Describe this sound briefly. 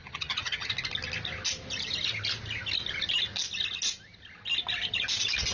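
Budgerigars chattering and squawking, a steady stream of short, high-pitched calls.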